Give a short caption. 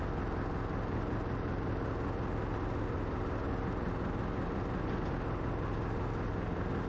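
Miniature railway locomotive, a Class 91 InterCity replica, running steadily along the track: a continuous mechanical drone with faint steady tones and no breaks.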